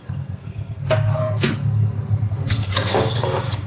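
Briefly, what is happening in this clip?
A spoon scraping and knocking against the inside of a pressure cooker pot while stirring thick chicken masala, in several separate strokes.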